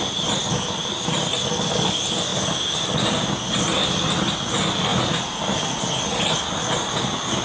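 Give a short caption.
Hand-held butane torch on a gas canister burning with a steady hiss and a high whistle, its flame swept over wet acrylic paint.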